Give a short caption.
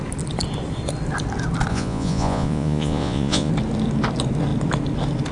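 Close-miked eating sounds: a macaron being bitten and chewed, with soft crunches and many small wet mouth clicks.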